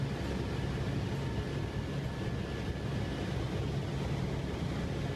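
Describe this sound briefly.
Helicopter in cruise flight heard from inside the cabin: a steady, loud drone of engine and rotor.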